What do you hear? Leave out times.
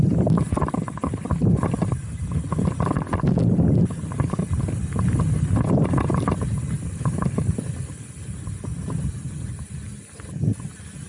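Chromag Rootdown steel hardtail mountain bike ridden down a dirt singletrack: tyres rolling and skittering over the trail, with knocks and rattles from the bike and wind rushing on the microphone.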